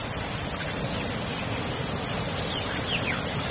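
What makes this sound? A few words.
insects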